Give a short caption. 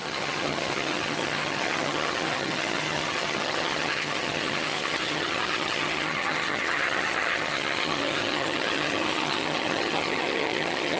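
O-gauge model trains rolling on three-rail track.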